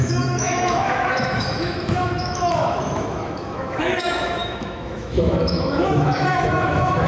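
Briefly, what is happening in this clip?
Basketball bouncing on a gym floor during play, with voices echoing in a large hall.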